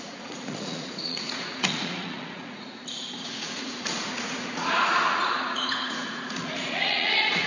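Floorball play: plastic sticks clicking against the hollow plastic ball, with one sharp crack of a hit about one and a half seconds in. Players' shoes move on the court floor, and players' voices call out.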